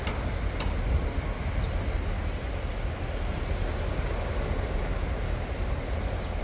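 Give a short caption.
Small waves washing onto a sandy beach, a steady rushing hiss over a low rumble.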